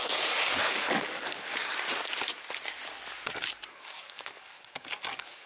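Handling noise from a dropped camera: a close, dense rustle with several sharp knocks for about two seconds, then fainter scattered clicks and scuffs.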